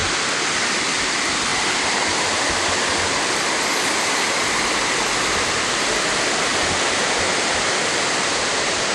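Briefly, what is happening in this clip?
Fast-flowing muddy river cascading over rocks: a steady, unbroken rush of water.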